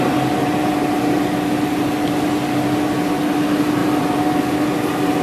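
Wuxi WD269-series diesel engine of a 500 kW standby generator set running at a steady speed: an even mechanical hum with a constant droning tone.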